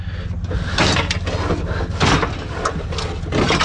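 Irregular knocks and clatters of scrap being shifted around on a loaded trailer to make room, over a steady low hum.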